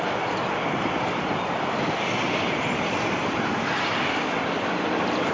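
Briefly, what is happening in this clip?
Norfolk Southern diesel-electric locomotive running at low speed as it approaches with a work train, its engine making a steady drone.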